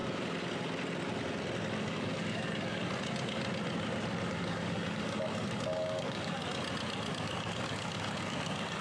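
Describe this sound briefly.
Engines of vintage farm tractors running steadily at low speed as they roll past in a line.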